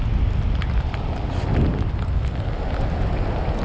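Strong wind buffeting the microphone over the wash of surf breaking on a beach, with scattered light ticks.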